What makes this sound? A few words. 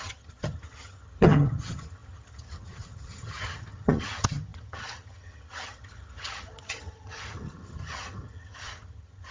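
stick scratching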